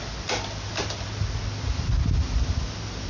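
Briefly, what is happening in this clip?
Irregular sharp clicks and light knocks of tools and parts being handled at a motorcycle's rear brake caliper, several in quick succession early on and a few more spaced out later.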